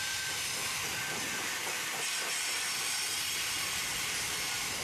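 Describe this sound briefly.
Loaded grain hopper wagons rolling past in a steady, continuous noise, with thin high-pitched wheel squeal on top.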